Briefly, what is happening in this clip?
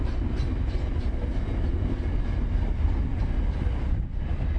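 Loaded container wagons of a freight train rolling past close by.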